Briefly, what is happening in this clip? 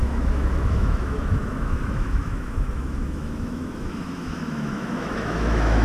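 Wind buffeting the camera's microphone.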